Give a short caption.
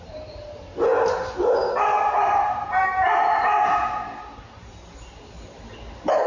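Shelter dogs barking and yipping in three loud spells, with quieter gaps between.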